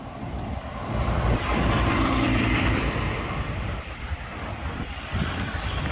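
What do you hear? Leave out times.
A motor vehicle passing close by on the street.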